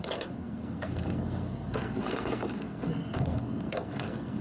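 Irregular light clicks and knocks of handling on a plastic cutting board, as a knife is set down and a blue crab is picked up, with a bunch of taps about two seconds in.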